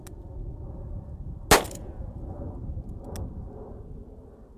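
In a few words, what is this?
gunshot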